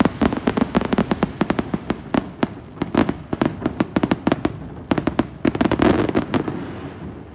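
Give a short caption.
Aerial fireworks bursting in dense, rapid crackling volleys.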